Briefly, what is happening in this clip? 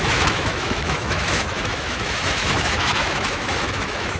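Gale-force wind buffeting the microphone.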